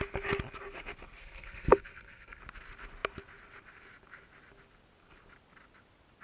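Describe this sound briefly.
Shallow river water splashing and trickling.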